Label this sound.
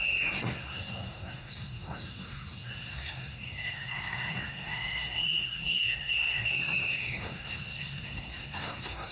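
cuckoo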